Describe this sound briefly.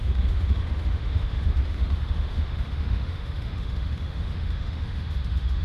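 Falcon 9 rocket's first stage, its nine Merlin engines firing during ascent: a loud, steady low rumble of engine noise.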